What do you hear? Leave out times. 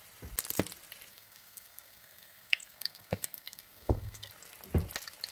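Apple turon (wrapped apple rolls) frying in a pan of hot oil and caramel.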